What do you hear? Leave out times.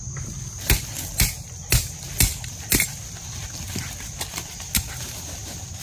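A hand tool chopping into earth and roots: a single sharp strike.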